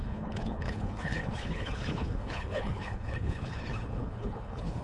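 Steady low rumble of road traffic, with a few faint clicks and rustles of handling close by.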